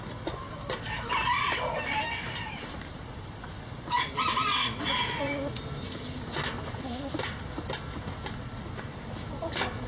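Backyard rooster crowing twice, the calls about three seconds apart, with hens clucking low in between and a few sharp taps later on.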